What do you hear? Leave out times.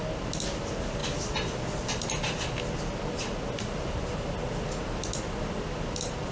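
Computer mouse clicking at irregular intervals, a dozen or so short, sharp clicks, over a steady low background hum.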